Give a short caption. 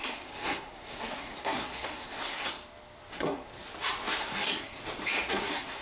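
Cardboard box being opened and unpacked by hand: flaps folded back and packing foam and packaging sliding and rustling, with scattered light knocks on the wooden benchtop.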